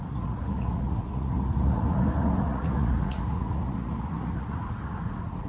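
A few faint small clicks, about one and a half and two and a half seconds in, as a metal pick knocks loose plastic support struts off a PLCC chip socket, over a low steady background rumble.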